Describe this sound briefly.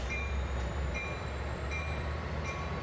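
Amtrak Pacific Surfliner train with its F59PHI diesel locomotive at the platform.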